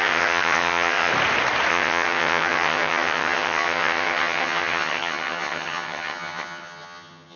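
Applause: many hands clapping in a dense, steady patter, fading out over the last two seconds.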